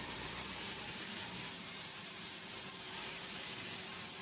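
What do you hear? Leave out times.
Powered sawmill saw running continuously as timber is fed through it, giving a steady high-pitched whine over a low hum.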